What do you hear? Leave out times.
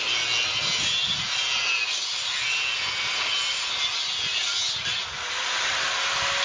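Angle grinder with a thin cutting disc cutting through the steel shell of an AC compressor: a steady loud grinding with a motor whine that drops in pitch while the disc is under load.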